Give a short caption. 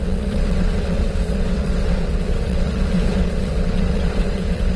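Motorboat engine running steadily under way, a constant low drone with a few steady tones in it, over the rush of water from the wake and wind on the microphone.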